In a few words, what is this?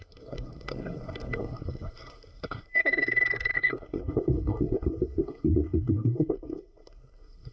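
metal detector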